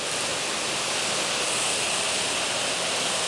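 Go-kart engines running around an indoor track, blending into a steady wash of noise that echoes through the hall.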